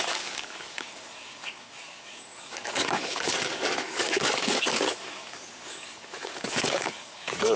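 Rustling and scraping of mesh sanding discs, their cardboard box and a foil packet being handled, in irregular bursts, busiest a few seconds in and again near the end.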